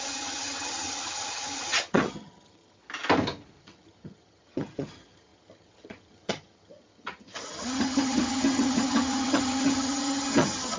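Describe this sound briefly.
Cordless drill-driver backing screws out of an amplifier's case.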